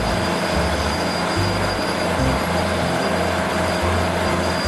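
Large Komatsu crawler bulldozer running steadily as it pushes a pile of soil: a dense, even machine noise with a thin high whine over a shifting low rumble.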